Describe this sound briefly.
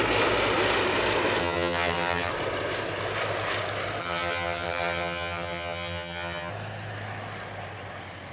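Two Westland Lysander IIIAs flying past in formation, their Bristol Mercury nine-cylinder radial engines and propellers droning.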